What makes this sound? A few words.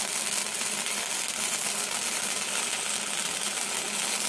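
welding arc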